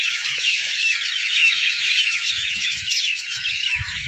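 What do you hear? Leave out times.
Dense, steady high-pitched chirring of an evening chorus of field insects and birds.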